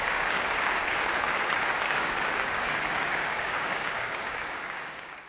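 Opera audience applauding in a theatre, fading out near the end.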